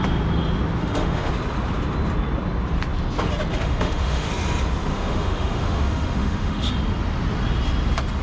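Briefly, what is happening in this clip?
Steady street traffic noise, with scattered sharp taps of a knife blade striking the steel counter as a watermelon is cut into wedges.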